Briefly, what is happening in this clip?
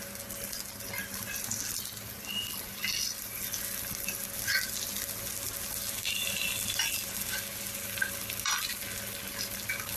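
Raw banana slices frying in a little oil on a nonstick tawa with a faint sizzle, while a metal spatula scrapes and taps the pan as the slices are turned over.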